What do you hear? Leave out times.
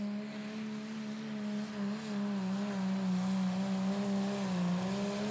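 Pro Stock pulling tractor's turbocharged diesel engine running flat out under full load as it drags the weight-transfer sled, a steady, loud, slightly wavering engine note with a faint high whistle above it.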